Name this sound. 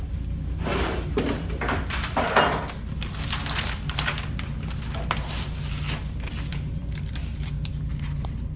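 paper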